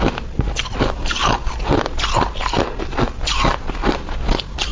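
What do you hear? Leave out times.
Hard ice being bitten and chewed in the mouth.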